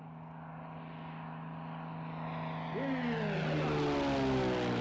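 Aerobatic plane's piston engine and propeller making a low pass overhead: a steady drone that grows louder, then from about three seconds in its pitch drops as the plane passes.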